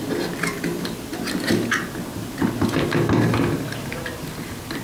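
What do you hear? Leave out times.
Irregular plastic clicks and taps from a smartphone being fitted into the phone clamp of a one-axis gimbal selfie stick.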